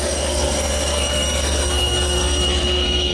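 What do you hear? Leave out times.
Table saw running steadily, its blade crosscutting a beadboard panel on a crosscut sled.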